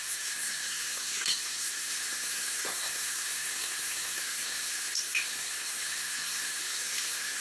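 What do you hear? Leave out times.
Batter-coated aubergine slices deep-frying in hot oil in an iron karahi.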